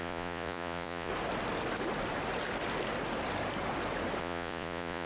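River water rushing steadily, an even, unbroken hiss of running water.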